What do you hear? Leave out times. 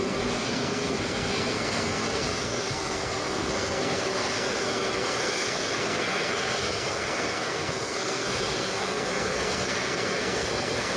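Boeing 777 twin jet engines running at taxi power as the airliner taxis toward the listener.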